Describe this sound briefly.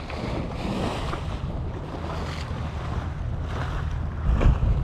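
Wind buffeting the action camera's microphone over choppy water slapping against a seawall, in uneven surges.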